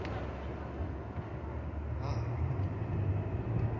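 Steady low rumble with no speech, and one brief faint higher sound a little past halfway.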